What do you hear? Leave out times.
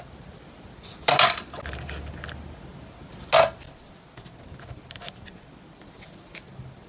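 Scattered light metal clicks and clinks as steel tweezers pick the small planet gears out of a Makita 6270D drill's planetary gearbox and set them down, with a handful of sharper clicks among them.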